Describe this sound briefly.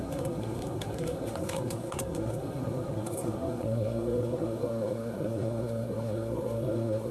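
Cat eating dry kibble.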